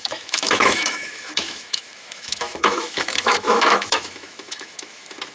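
Handling noise from a computer power supply's cable bundle: wires rustling and plastic connectors knocking against the steel case and desk in a few irregular clicks and clatters, trailing off near the end.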